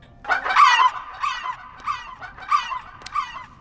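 Goose-like honking: a run of about six short honks roughly half a second apart, the loudest about a second in.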